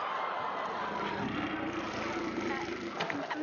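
Live studio audience reacting loudly in disgust and laughter to a gross-out gag, with a low rumble underneath from about half a second in until near the end.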